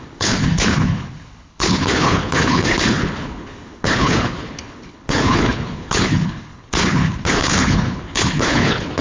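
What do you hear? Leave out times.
Consumer firework battery firing shot after shot, each a sharp bang that trails off into crackling.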